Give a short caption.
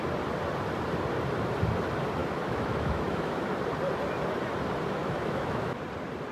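Whitewater rapids rushing steadily.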